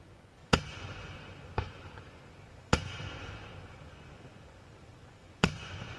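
Aerial firework shells bursting: three loud bangs a couple of seconds apart, with two softer bangs between them, each followed by a fading tail of echo.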